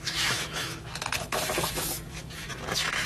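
Pages of a large photobook being turned by hand: several soft paper swishes and rustles, with a light snap of a page about one and a half seconds in.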